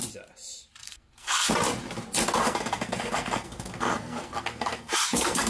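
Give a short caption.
Beyblade X spinning tops clattering in a plastic stadium: a dense run of rapid clicks, scrapes and hard knocks as they strike each other and the walls.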